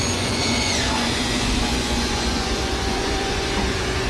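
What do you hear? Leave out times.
CNC lathe machining with flood coolant spraying.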